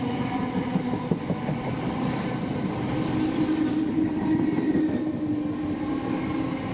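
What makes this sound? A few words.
train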